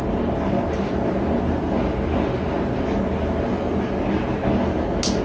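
Handmade derringer trigger mechanism worked by hand, giving one sharp click about four and a half seconds in and a fainter tick about half a second in. Under it runs a steady low droning hum.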